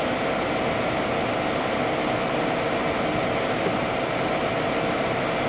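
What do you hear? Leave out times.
A car engine running steadily.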